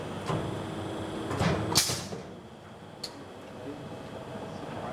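Aluminium corner crimping machine working a window-frame corner: a knock, then a short, loud hiss about one and a half seconds in, and a single sharp click a second later.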